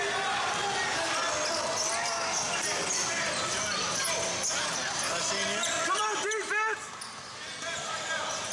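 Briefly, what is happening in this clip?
Youth basketball game in a large gym: many spectators' and players' voices and shouts echo through the hall while the ball is dribbled on the hardwood court.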